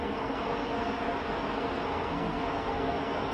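Cooling fans of a Lenovo System x3650 M2 rack server running: a steady rushing noise with a faint, even hum.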